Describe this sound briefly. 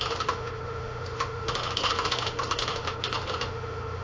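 Computer keyboard typing in bursts of rapid key clicks with short pauses between, over a faint steady electrical hum.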